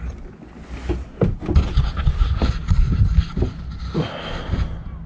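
A person breathing audibly close to the microphone, with scattered sharp clicks and knocks of handling and movement, over a steady low hum.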